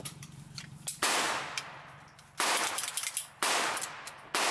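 Four gunshots about a second apart, each with a short echoing tail. Faint metallic clicks of a pistol being handled come before the first.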